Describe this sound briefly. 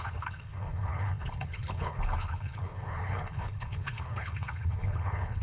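Water splashing and trickling over a steady low rumble.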